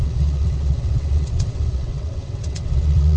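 Turbocharged car engine idling at just under 1,000 rpm: a steady low rumble. A few light clicks come in the second half.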